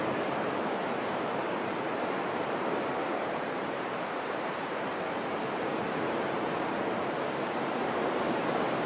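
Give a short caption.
Surf of the Sea of Japan washing up a flat sandy beach: a steady rushing wash that swells and eases slowly.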